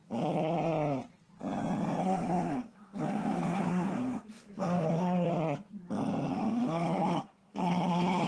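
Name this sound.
dog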